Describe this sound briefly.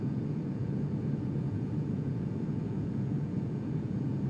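Turboprop airliner's engine and propeller drone, heard from inside the passenger cabin, loud and steady in flight shortly after takeoff.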